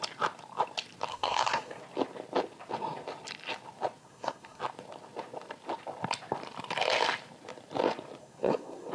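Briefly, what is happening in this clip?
Close-miked chewing and biting of a rice-and-curry meal eaten by hand, with wet mouth clicks throughout.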